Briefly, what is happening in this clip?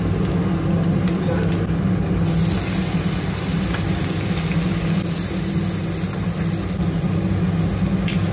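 Induction cooktop humming steadily under food sizzling in hot oil in a frying pan.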